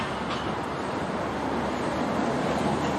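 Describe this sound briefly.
Steady city road traffic noise from cars and buses passing on a busy avenue.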